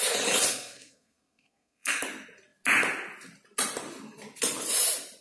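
Close-up eating sounds of small crisp red hei-yai fruits being bitten and chewed: a string of sudden crunches, about one a second, each fading quickly.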